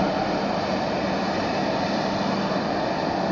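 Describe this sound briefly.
A boat's engine running with a steady drone and a constant low hum, under a continuous rush of water and wind.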